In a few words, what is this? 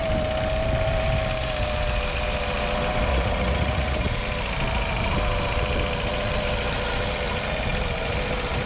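outboard motor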